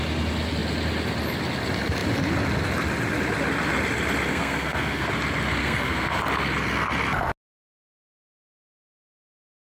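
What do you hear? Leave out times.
A vehicle's engine and tyre noise with a low hum, growing steadily louder.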